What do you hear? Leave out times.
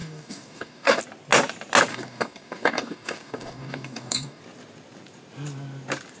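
Hammer nailing wooden boards.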